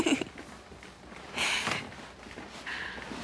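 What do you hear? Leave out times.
A young woman's soft, breathy laughter.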